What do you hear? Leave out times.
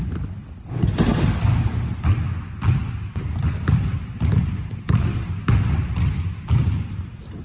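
Basketball bouncing again and again on a gym floor, echoing in the large hall, with a few louder thumps among the bounces.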